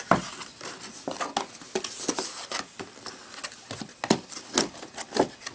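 Cardboard packaging being handled: a printed outer sleeve slid off an inner cardboard box, with irregular scrapes, taps and knocks of cardboard.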